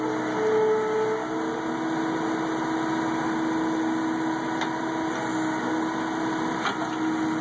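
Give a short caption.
Skid-steer loader's engine and hydraulic auger drive running as the auger bores into soil and lifts out spoil. The engine's tone shifts with the changing load, and there are scattered short knocks.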